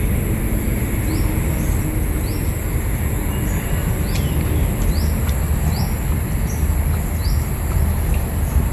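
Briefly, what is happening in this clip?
Rural outdoor ambience: a steady high insect drone with short, repeated bird chirps over a low rumble.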